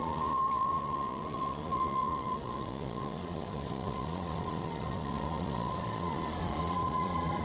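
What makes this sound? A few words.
engine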